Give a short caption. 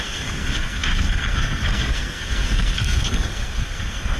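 Racing catamaran under sail: water rushing past the hulls and wind buffeting the microphone, with scattered clicks and knocks from the rigging and gear.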